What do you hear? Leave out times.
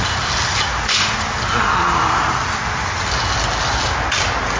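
A kick scooter knocking on asphalt.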